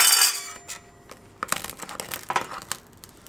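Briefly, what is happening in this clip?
Metal candy-making tools clinking, knocking and scraping on a work table as hard candy is worked by hand.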